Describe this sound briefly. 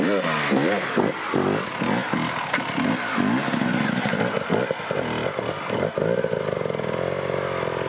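Enduro dirt bike engines revving hard on a steep rocky climb, the pitch rising and falling again and again as the throttle is blipped.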